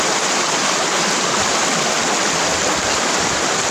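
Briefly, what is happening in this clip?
A shallow, rocky river rushing and splashing over stones in rapids, a steady loud rush of water.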